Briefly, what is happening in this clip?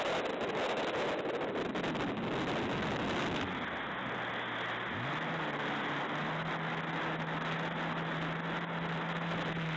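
Jet ski running at speed across choppy water, very loud: engine noise mixed with rushing wind and water spray.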